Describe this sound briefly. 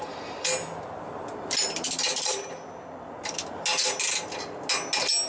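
A hand ratchet with a socket extension clicks in short runs as it spins nuts down onto the air compressor's cylinder-head studs, among light metal clinks of the tools.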